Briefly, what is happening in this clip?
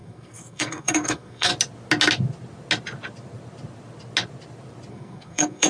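Metal spoon clinking against a ceramic teacup and a glass mug as syrup is scooped and poured: scattered sharp clicks.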